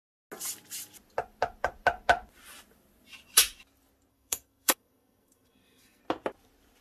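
Hammer tapping a punch held in a steel bench block: a quick run of five sharp metallic strikes, then single strikes spaced out and a close pair near the end, with quieter handling clatter between.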